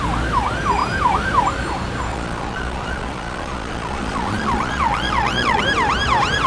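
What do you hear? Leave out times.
Emergency vehicle siren in yelp mode over a low traffic rumble.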